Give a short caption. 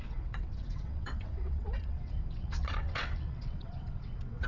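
Spoons clinking against ceramic bowls and plates.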